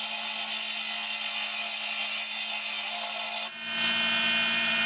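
Wood lathe running while a hand-held turning chisel cuts into the spinning wooden blank, a steady scraping, shaving cut over the lathe motor's constant hum. The cutting sound changes about three and a half seconds in as the tool is repositioned.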